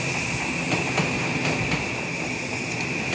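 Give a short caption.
Odakyu electric commuter train running through the station, its wheels clicking over rail joints with a steady rumble that grows louder.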